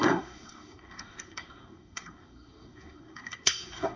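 Light clicks and rustles of the radar detector's power cord and its packaging being handled, with one sharp click about three and a half seconds in and a softer one just after.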